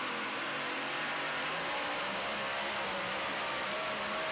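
Supercharged engine of a two-wheel-drive pulling truck running hard under load as it drags the weight sled, its pitch wavering and creeping upward.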